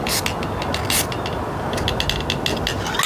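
Aerosol spray-paint cans being used and handled: a couple of short spray hisses and light clicking and rattling, with a louder clatter near the end as a can is picked up and shaken.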